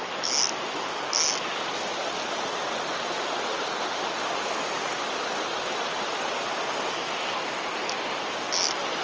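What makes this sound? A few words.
stream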